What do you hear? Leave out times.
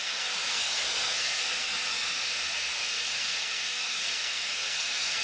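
Steam locomotive letting off steam.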